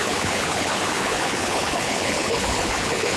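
Steady rushing of a stream flowing over rock.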